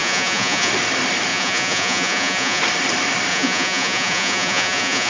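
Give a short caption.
Steady background hiss with a faint steady whine in it, and a few faint clicks.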